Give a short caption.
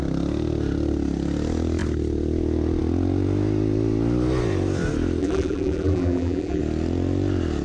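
Kawasaki KLX 140L dirt bike's single-cylinder four-stroke engine running hard, its revs rising and falling over and over as it is ridden off-road.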